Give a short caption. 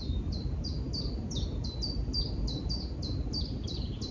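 A small songbird singing in the treetops.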